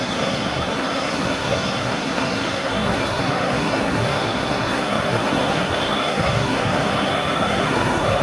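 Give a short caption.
Antonov An-26 turbine engine spooling up.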